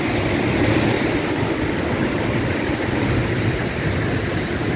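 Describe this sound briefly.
Rough sea: the surf makes a steady, low rushing rumble that swells a little now and then.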